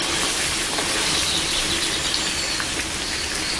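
Boiled beef pieces frying in coconut oil in a non-stick pan, giving a faint, steady sizzle with a few small ticks.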